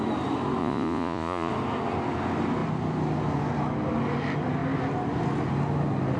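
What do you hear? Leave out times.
BriSCA F1 stock cars racing, their V8 engines running hard, several at once, with the pitch rising and falling as they accelerate and back off.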